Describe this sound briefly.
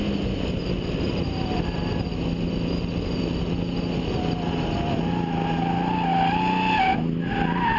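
Toyota Supra twin turbo's 2JZ-GTE straight-six revving up and easing off through a lap.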